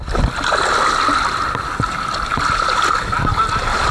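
Seawater washing and splashing over rocks at the water's edge, a steady wash broken by short splashes and knocks.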